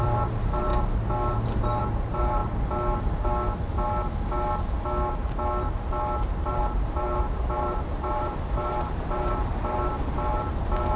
beijing, centre, traffic light sounds
beijing cityscape - traffic lights in the evening
soundmap international
project: social ambiences/ listen to the people - in & outdoor nearfield recordings
China, City centre, April 2008